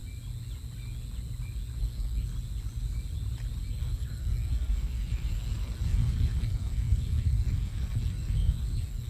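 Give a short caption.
Outdoor ambience.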